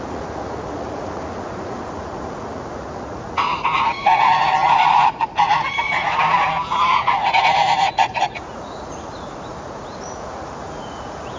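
A group of domestic geese honking together in a dense, overlapping chorus that starts about three and a half seconds in and breaks off about five seconds later.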